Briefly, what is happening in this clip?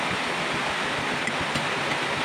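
Steady rushing hiss of water at a rolling boil in a metal cooking pot.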